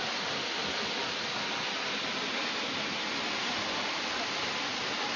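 Steady rush of a waterfall: an even hiss of falling water with no breaks or changes.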